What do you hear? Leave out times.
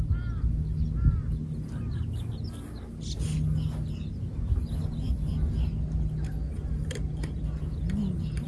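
Outdoor ambience: small birds chirping repeatedly over a steady low rumble of wind.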